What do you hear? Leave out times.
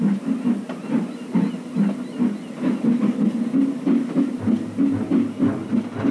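Small steam tank engine chuffing as it pulls away.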